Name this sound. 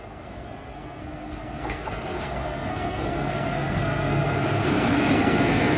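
passenger train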